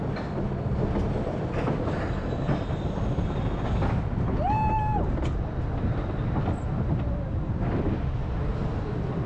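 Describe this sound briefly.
Arrow mine train roller coaster running along its steel track, its wheels giving a steady, loud rumble, heard from the front car.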